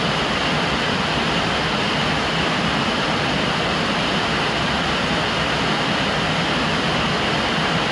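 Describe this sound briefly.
Steady rain, with a stream of rainwater pouring from a plastic downpipe and splashing onto the lid of a large water-storage jar: an even, unbroken rushing and splashing.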